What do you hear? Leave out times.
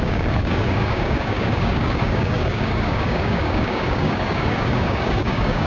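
Motorized hang glider trike in flight: a steady rush of airflow buffeting the wing-mounted camera's microphone, blended with the drone of the rear-mounted engine and pusher propeller.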